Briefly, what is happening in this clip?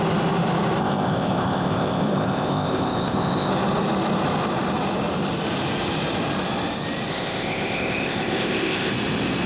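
Airbus A319 jet engines spooling up to takeoff thrust.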